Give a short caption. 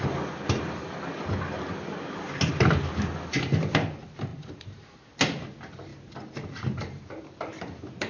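Scattered knocks, clicks and rustles from a gloved hand working inside the stainless steel drum of an old LG front-loading washing machine.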